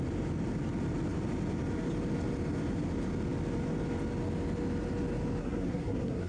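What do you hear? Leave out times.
Airbus A319 cabin noise at a window seat over the wing in flight: a steady, loud roar of engines and rushing air, with a constant mid-pitched hum running through it.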